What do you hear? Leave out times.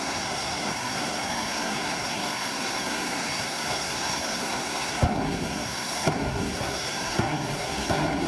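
Twin Rolls-Royce Viper turbojet engines running with a steady high whine.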